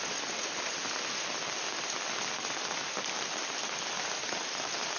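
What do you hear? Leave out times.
Steady rain falling on garden plants and leaves, an even dense hiss of drops.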